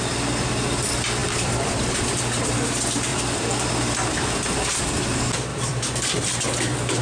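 Steady low hum of the fishing boat's running machinery, with scattered clicks and a quick run of clicks and slaps near the end.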